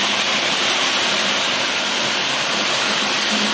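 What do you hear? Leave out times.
H0-scale model train, a Roco ÖBB 1216 Taurus electric locomotive with a sound decoder pulling eight four-axle tank wagons, running on the track with a steady rushing noise.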